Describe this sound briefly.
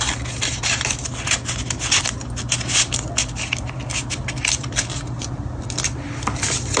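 Paper banknotes and a paper slip rustling and crinkling as cash is folded and wrapped by hand.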